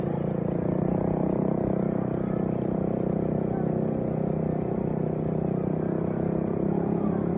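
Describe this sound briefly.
A motor vehicle engine running steadily, a low, even hum that does not rise or fall.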